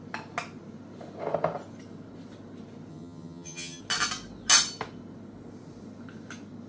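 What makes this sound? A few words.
dishes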